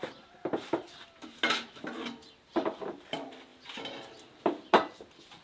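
Plates and metal serving trays clattering and clinking as they are set down on a wooden table: a string of sharp knocks with brief ringing, the loudest about four and a half seconds in.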